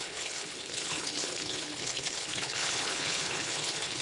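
Rice frying in hot oil in a wok, a steady sizzle, as egg white is poured in, with a few light clicks of a metal spatula.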